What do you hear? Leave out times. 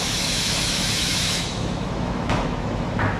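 Tire changer at work mounting a new tire on a steel trailer wheel: a steady machine hum under scattered metal clicks and knocks.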